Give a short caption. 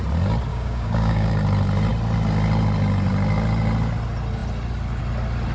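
Heavy diesel engines of a dump truck and a bulldozer running.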